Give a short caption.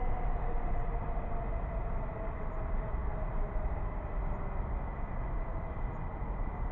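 A train running on the station tracks.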